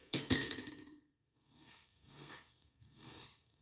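A metal spoon clinks against the glass mixing bowl about half a second in. Then come soft, repeated squishing strokes, about one every 0.7 s, as hands knead a ricotta and coconut-flour mixture in the bowl.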